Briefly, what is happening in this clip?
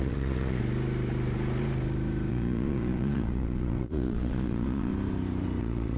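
Honda Transalp XL750's parallel-twin engine through a Mivv Dakar exhaust and Arrow decat, ridden hard off-road, its revs rising and falling all the way through.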